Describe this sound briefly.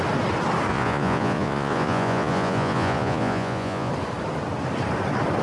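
Sea waves washing, with wind buffeting the microphone.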